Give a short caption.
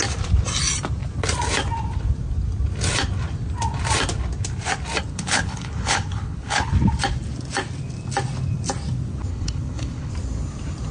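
Knife slicing Napa cabbage on a wooden chopping block.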